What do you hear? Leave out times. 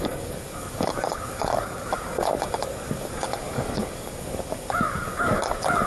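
Footsteps crunching through dry fallen leaves on a dirt woods road, an uneven run of sharp crunches and rustles.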